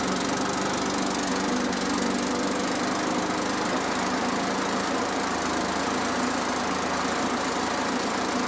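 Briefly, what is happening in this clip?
Briggs & Stratton single-cylinder engine on a push lawn mower, running at a fairly even speed after being primed and pull-started. It runs, but not right: the owner puts this mainly down to a misplaced throttle-linkage spring and suspects a dirty carburettor.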